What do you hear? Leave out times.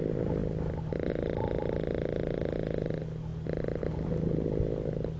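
Domestic cat purring steadily while being stroked.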